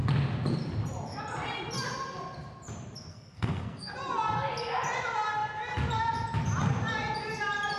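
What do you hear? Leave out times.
Basketball dribbling and bouncing on a wooden sports-hall floor, under shouting voices of players and spectators in the hall.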